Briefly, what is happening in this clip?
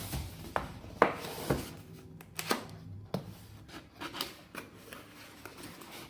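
A cardboard box being handled and opened, with scattered taps and knocks and one sharp knock.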